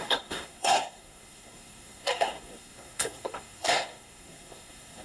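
Several scattered light clicks and knocks as a rubber V-belt is worked around the metal pulleys of a riding mower's cutting deck. The sharpest come about a second in and about four seconds in.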